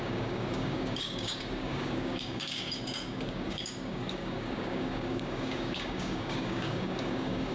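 Scattered light metallic clinks and taps as hands work at the steel hold-down clamps and aluminium engine case on a CNC mill table, most of them between about one and four seconds in. A steady machine hum runs underneath.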